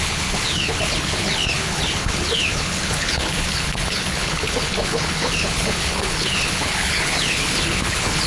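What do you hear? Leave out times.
Chickens clucking.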